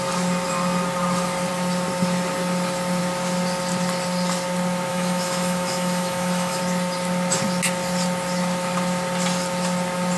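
Steady low electrical hum with a few fainter, higher steady tones over it, and a single sharp click about seven and a half seconds in.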